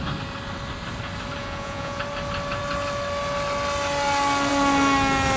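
Hobbyking Super G RC autogyro's electric motor and propeller whining in flight. The whine grows steadily louder as the model comes closer, then drops in pitch near the end as it passes overhead.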